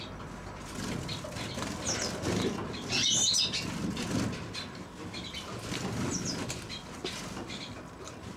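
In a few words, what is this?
finch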